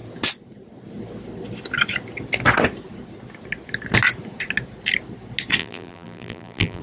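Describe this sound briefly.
Handling noise from a new GoPro camera and its packaging: scattered small clicks and taps.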